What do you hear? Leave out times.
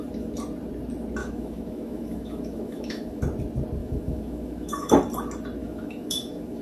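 Paintbrush being rinsed in a glass jar of water, with light swishing and clinks of the brush against the glass.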